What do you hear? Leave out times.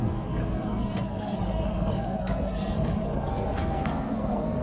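Street traffic: cars and trucks driving past, an even rumble of engine and tyre noise.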